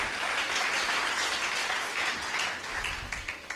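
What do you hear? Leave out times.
Congregation applauding.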